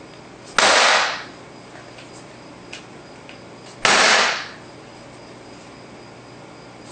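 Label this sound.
baking sheet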